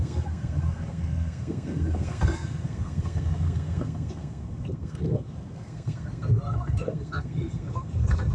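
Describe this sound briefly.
Engine and road noise inside a moving van's cabin, a steady low drone while driving.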